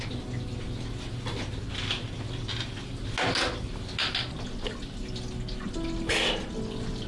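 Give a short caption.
Playing cards being dealt by hand: a handful of short, sharp flicks and swishes at uneven intervals.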